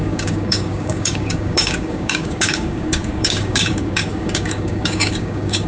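Steel ladle clinking and scraping against a small glass bowl and the rim of a steel pot while liquid is stirred and ladled, a run of light, irregular clinks several times a second.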